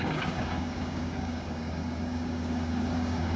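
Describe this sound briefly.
Hyundai crawler excavator's diesel engine running steadily as the bucket digs into rocky hillside soil.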